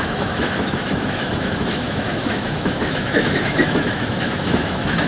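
Steady running noise inside a moving bus, its engine and tyres on a wet road, with a few short knocks and rattles about three and a half seconds in.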